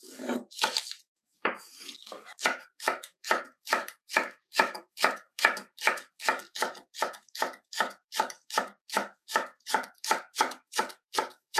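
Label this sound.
knife chopping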